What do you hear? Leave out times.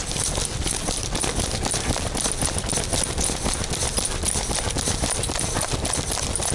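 Rapid, irregular clicking and rattling of a running dog, its claws on a hard floor, picked up by a tiny camera's microphone clipped to its collar.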